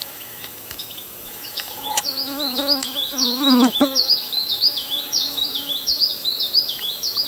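An insect buzzing close to the microphone, its pitch wavering, from about one and a half seconds in until a little past the middle. Behind it, a steady run of quick high chirps, each falling in pitch, about two a second.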